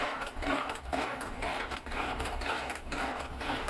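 Garlic cloves being chopped in a pull-cord mini chopper: the blades spin and rattle against the plastic bowl in repeated strokes, about two a second, with the garlic turning to fine pieces.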